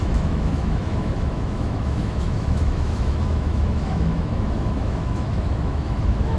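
Suburban electric train in motion heard from inside the carriage: a steady low rumble of wheels on rails and running gear, with a faint steady whine above it.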